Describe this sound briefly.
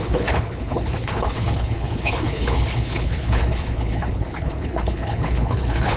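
Wooden spoon stirring and scraping ground beef in a stainless steel pot, with scattered clicks of the spoon against the pot over a steady low hum.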